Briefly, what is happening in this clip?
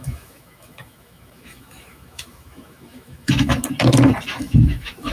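Handling noise from the recording device as it is picked up and tilted: a few soft knocks.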